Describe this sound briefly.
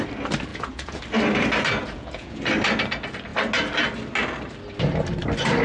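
Steel cattle head catch and alley gates clanging and rattling as steers are caught and let through, with indistinct voices.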